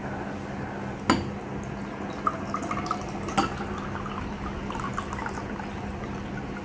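Milk pouring and dripping from an opened tin can into a glass bowl, with a few sharp clicks: one at the start, one about a second in and one about three seconds in.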